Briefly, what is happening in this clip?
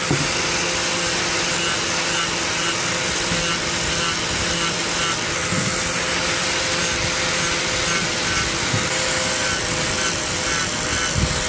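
Small electric sander running steadily with a constant motor whine, its round pad sanding the painted cast-iron spoked wheel of an antique hand grinder.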